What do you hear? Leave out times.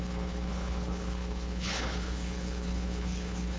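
Steady electrical mains hum in the recording.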